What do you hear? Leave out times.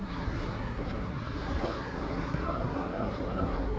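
Wind buffeting the microphone over small waves lapping on a sandy shore, a steady rushing noise.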